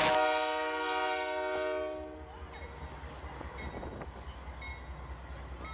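Diesel locomotive of the Canadian Pacific Holiday Train sounding its air horn, one blast of about two and a half seconds that starts with a sudden very loud burst. The train then rolls past with a lower steady rumble.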